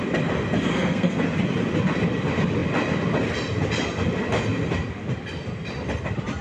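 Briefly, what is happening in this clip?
Passenger train running along the rails, heard from an open carriage door: a steady rumble and clatter of wheels and carriages.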